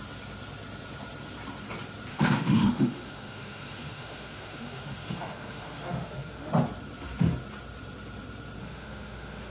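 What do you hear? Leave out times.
Kitchen clatter.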